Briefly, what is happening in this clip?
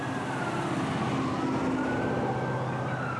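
Sirens of a fire department tiller ladder truck and a battalion chief's vehicle responding code 3. They wail up and down, growing louder as they approach.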